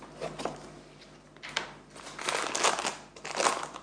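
Foil pouch of matcha crinkling as it is drawn up out of its tin, in several short rustles, the loudest a little under three seconds in.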